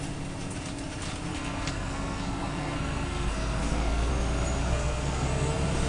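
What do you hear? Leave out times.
Irisbus Citelis Line diesel city bus heard from inside the passenger cabin while under way.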